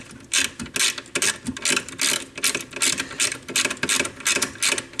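Small socket ratchet clicking in quick repeated strokes, about two to three a second, as it backs out a screw holding the VU meter in.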